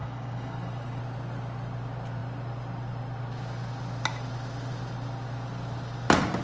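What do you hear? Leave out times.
Steady low hum.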